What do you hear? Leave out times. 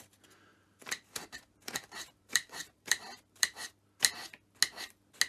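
Hand scraper rough-scraping the cast-iron underside of a Myford Super 7 tailstock base.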